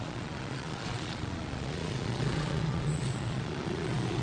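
Street traffic noise: a steady low engine rumble over a general hum of the street, growing a little louder about halfway through.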